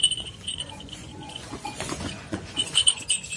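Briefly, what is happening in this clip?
A small metal bell on a livestock guardian dog's spiked collar jingling in a fast, shaking rattle as the dog moves its head under a petting hand.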